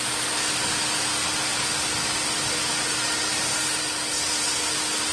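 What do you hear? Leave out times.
Mytee Lite 8070 carpet extractor running.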